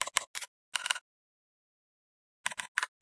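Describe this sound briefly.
Typing on a computer keyboard: quick, irregular runs of faint keystroke clicks.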